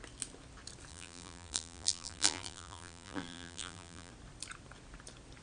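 Close-miked chewing of mussels, with scattered wet mouth clicks and smacks.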